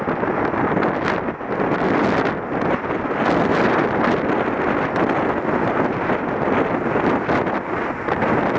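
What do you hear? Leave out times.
Wind rushing over a helmet-mounted camera's microphone as a road bike moves at racing speed, steady and loud, with scattered brief clicks and knocks throughout.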